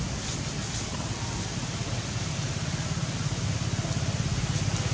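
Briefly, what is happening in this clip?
Wind buffeting the microphone.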